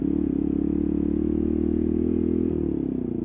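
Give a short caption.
Yamaha MT15's single-cylinder engine running through an SC Project full-system exhaust while riding.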